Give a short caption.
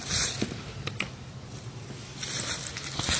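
Homemade liquid bee repellent (peppermint soap, cayenne and cinnamon) poured into the ivy over a bee nest: a few short bursts of splashing and rustling, with a few sharp clicks.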